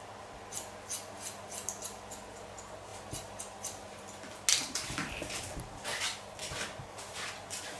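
Hairdressing scissors snipping through dry hair, trimming the ends, in quick irregular cuts, the loudest snips about halfway through.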